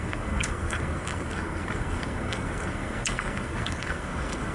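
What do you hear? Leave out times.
Rabbits and guinea pigs chewing lettuce leaves.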